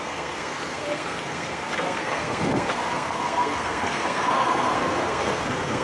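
Steady outdoor rush of wind and road traffic noise, with a couple of light knocks about two and a half seconds in. A faint steady tone sounds for about two seconds just past the middle.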